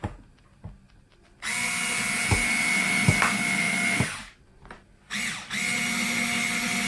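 Small cordless electric screwdriver running in two steady bursts of about two to three seconds each, with a short pause between them, driving the screws of a laptop's bottom cover back in. A few light clicks come before the first run.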